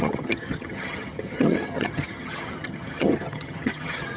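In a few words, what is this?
knock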